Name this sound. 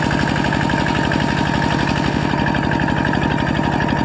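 walking tractor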